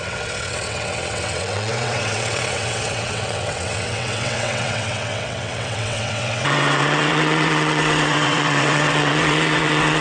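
STIHL two-stroke cut-off saw on a rail-cutting guide, its abrasive disc grinding through a steel rail with the engine running fast under load. About six seconds in, the engine note jumps higher and the grinding hiss gets louder.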